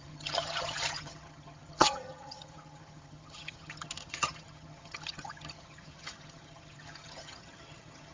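Water splashing and squishing in a stainless steel bowl as hands wash shredded red cabbage. About one and a half seconds in, a sharp knock on the metal bowl rings briefly, with a smaller knock a couple of seconds later.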